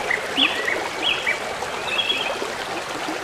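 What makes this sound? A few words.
bird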